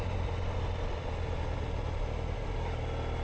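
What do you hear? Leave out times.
Honda VFR1200X Crosstourer's V4 engine running on the move, its pitch rising several times as it pulls through the gears.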